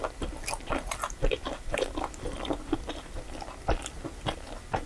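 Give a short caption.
Close-miked eating: a person biting and chewing crisp-fried dessert food, with many small irregular crunches and wet chewing clicks.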